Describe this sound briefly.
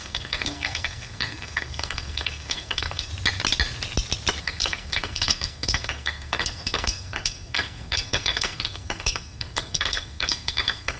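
Children's ensemble playing wheat sheaves, grain and small hand-held objects as percussion.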